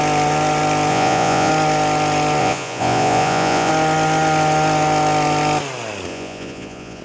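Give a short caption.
Maruyama 26cc two-stroke brush cutter engine being demonstrated.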